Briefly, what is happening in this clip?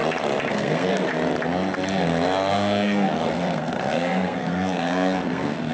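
Engines and propellers of two radio-controlled aerobatic planes flying together, their pitch rising and falling in overlapping waves as the throttles change and the planes pass.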